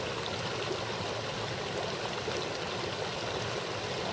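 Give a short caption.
Water of a partly iced-over brook babbling steadily over rocks.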